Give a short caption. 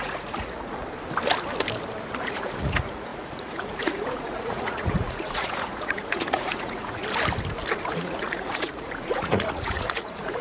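Sea water splashing and sloshing around a paddled canoe, with frequent irregular splashes and a few low thumps.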